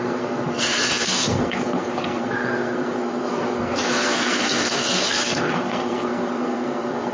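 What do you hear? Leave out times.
Bathroom sink tap turned on and off in three short bursts, water splashing into the basin. A steady low hum runs underneath.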